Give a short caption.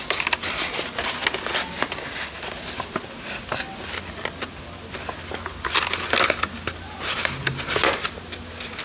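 Construction paper being handled: sheets rustling and crinkling as they are slid into place and pressed down, with scattered light taps and clicks and a few louder bursts of rustling.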